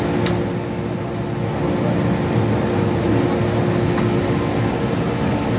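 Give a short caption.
Steady hum of an MTR Tsuen Wan Line train car's ventilation and electrical equipment while it stands at a station platform, with a couple of light clicks.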